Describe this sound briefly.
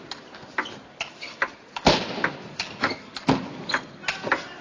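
Table tennis rally.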